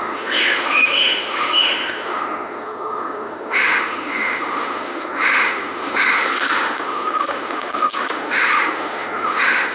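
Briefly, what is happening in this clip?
Crows cawing again and again over steady outdoor background noise, with a few sharp clicks.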